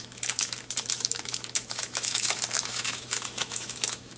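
A foil trading-card pack wrapper crinkling and hockey cards clicking and sliding against each other as they are handled, a quick run of small ticks and rustles.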